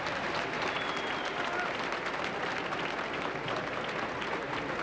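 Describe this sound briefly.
Large concert audience applauding steadily, with scattered voices from the crowd.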